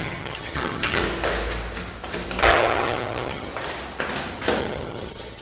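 Footsteps going down concrete stairs in an echoing stairwell: a series of heavy thuds, the loudest about two and a half seconds in.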